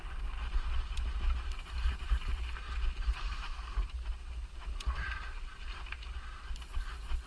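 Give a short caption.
Mountain bike ridden along a forest trail: tyres on dirt and the bike rattling, with many small clicks over a deep wind rumble on the microphone.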